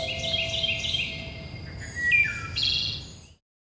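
Birds chirping: a string of short high notes, a couple of falling notes and a quick trill, ending abruptly about three and a half seconds in.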